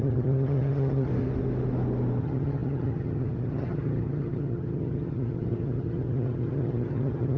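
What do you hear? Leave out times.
Kawasaki ZZR1400's inline-four engine running as the bike is ridden.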